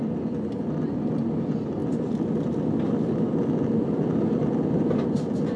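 Steady rumble of a jet airliner's cabin in cruise flight: engine and airflow noise heard through the fuselage, growing slightly louder, with a few faint clicks near the end.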